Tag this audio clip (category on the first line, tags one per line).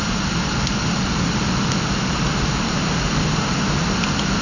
Soundscapes > Nature
alice-holt-forest
nature
meadow
soundscape
phenological-recording
field-recording
natural-soundscape
raspberry-pi